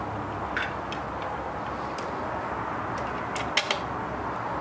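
Light clicks and taps of hands handling the plastic rear casing of a Baratza Forte grinder, with two sharper clicks close together near the end, over a steady background hiss.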